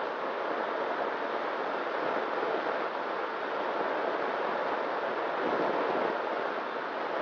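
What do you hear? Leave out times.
Steady rushing of airflow over the onboard camera microphone of a Nano Talon, a small electric FPV plane, with the faint steady hum of its motor and propeller underneath.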